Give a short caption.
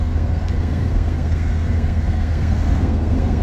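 Steady low rumble of a road vehicle on the move.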